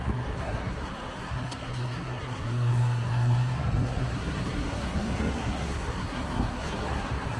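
City street traffic noise: a steady low engine hum from passing vehicles, swelling for a second or so about two and a half seconds in.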